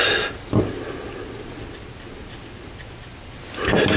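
Hand handling a screwdriver on a wooden desk: a short scratchy rub, a single click about half a second in, then another scratchy rub with a couple of clicks near the end.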